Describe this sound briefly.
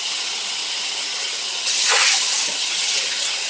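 Kitchen sink tap running steadily while dishes are washed.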